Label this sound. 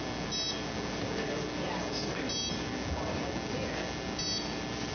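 card reader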